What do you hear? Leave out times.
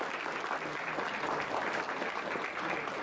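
Audience applauding steadily: dense, continuous clapping from a crowd.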